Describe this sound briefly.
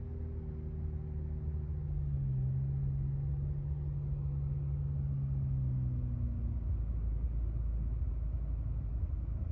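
Car engine and tyre noise heard from inside the cabin, driving on a snow-covered road.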